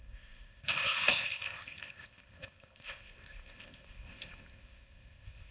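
A short splash of water about half a second in, then faint small clicks and handling noises, with one sharp click near the end.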